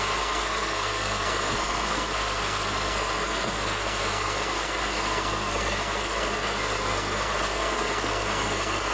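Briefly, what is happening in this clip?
Electric band sawmill running steadily with a low hum while its blade saws a board off a log.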